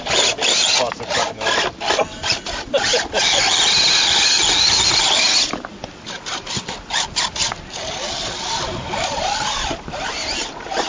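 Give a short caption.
Radio-controlled rock crawler's electric motor and gears whining as it climbs over boulders.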